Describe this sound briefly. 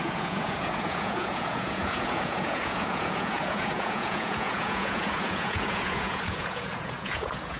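A shallow stream running over a small cascade, with wellington boots splashing through the water.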